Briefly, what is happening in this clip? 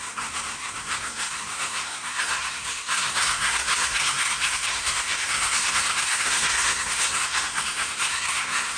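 Wide flat bristle brush scrubbing thinned oil paint onto a stretched canvas.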